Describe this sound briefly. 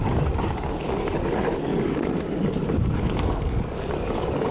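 Trek mountain bike rolling down a rough dirt singletrack, with tyre rumble and frequent small rattles and knocks from the bike over bumps. Steady wind noise on the microphone runs under it.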